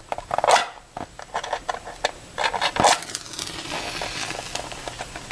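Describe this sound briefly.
A wooden match struck repeatedly against a matchbox striker.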